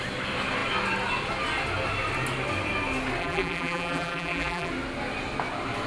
Walking through the Night Market, Traffic Sound, Tourist, Various shops voices
Sony PCM D50+ Soundman OKM II